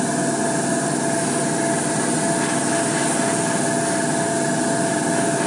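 Gravity-feed airbrush hissing steadily as it sprays paint, with a faint steady hum underneath.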